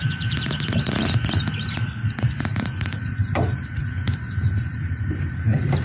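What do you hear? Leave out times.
Scattered light clicks and knocks of metal parts and hand tools being handled on a combine harvester's gear case, over a low background hum.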